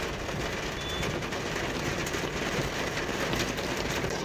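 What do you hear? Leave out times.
Steady rush of heavy rain and city traffic heard from inside a moving car, with rain on the windscreen and windows. It starts suddenly after a short silent break.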